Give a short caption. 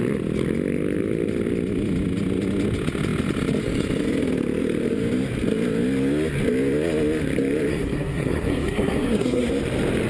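2011 KTM 300 EXC two-stroke single-cylinder engine being ridden hard on a dirt track, its revs rising and falling again and again with throttle and gear changes.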